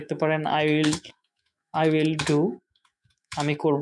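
Computer keyboard keys clicking as a short phrase is typed, under a man's voice speaking in three short stretches.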